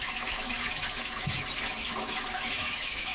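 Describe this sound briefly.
Steady rush of water with a fine flickering texture.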